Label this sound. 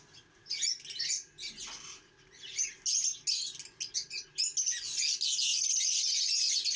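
lovebird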